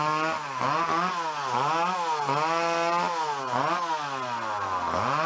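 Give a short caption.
Mid-1970s McCulloch 850 two-stroke chainsaw with a 32-inch bar and skip-tooth chain, bucking a log. The engine runs hard under load in the cut, its pitch sagging and recovering as the chain bites.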